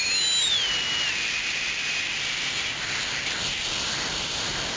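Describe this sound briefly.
Hago siphon-nozzle oil burner running with its flame lit.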